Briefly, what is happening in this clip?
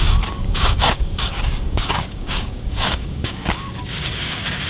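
Plastic toy shovels scraping and scooping dry, clumpy dirt: many short, irregular scrapes and crunches of soil clods.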